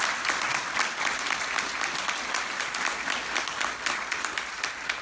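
Audience applauding, a crowd clapping steadily with one nearby pair of hands clapping sharply and distinctly, several claps a second.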